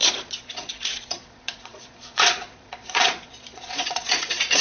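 Steel parts of a manual tire changer clanking and clinking as they are handled and fitted together on a wooden bench: a series of separate knocks, the loudest two about two and three seconds in, then lighter clicks.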